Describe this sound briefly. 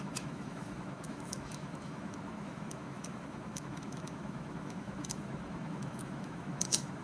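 Small metallic clicks and light rattles from a St Guchi disc detainer padlock being handled in the hands.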